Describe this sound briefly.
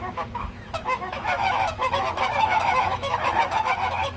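A flock of flamingos calling, with many short calls overlapping in a dense chorus.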